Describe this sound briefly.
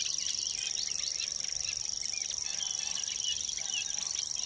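Outdoor natural soundscape fading in: many small birds chirping and singing over one another.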